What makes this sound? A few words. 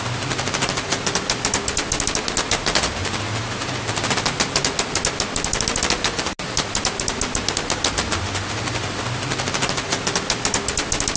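bat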